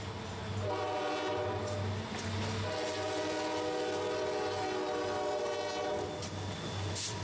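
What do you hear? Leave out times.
Pan Am Railways EMD diesel freight locomotives sounding their horn for a grade crossing.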